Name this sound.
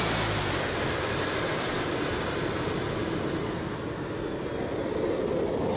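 jet engine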